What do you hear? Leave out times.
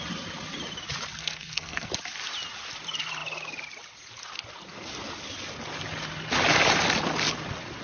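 Water sloshing and trickling as African elephants drink, their trunks dipping into the waterhole.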